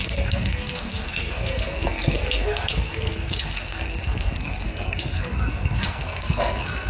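Besan-coated spinach pakoras deep-frying in very hot oil in a kadai: a steady sizzle with many small crackles and pops.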